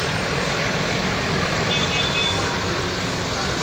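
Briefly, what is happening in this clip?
Diesel locomotive engine running out of sight, a steady low rumble that keeps an even level.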